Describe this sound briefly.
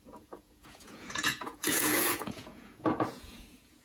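Light handling sounds of a guitar push-pull pot and its wires on a wooden workbench.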